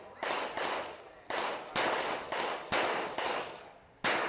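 A rapid string of revolver shots, about eight, spaced roughly half a second apart, each sharp crack dying away in a short ring-out; the last, near the end, is the loudest.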